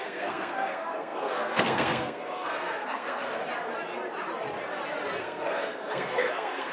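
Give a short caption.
Many people chatting at once in a large hall, a steady mingle of overlapping conversations with no single voice standing out.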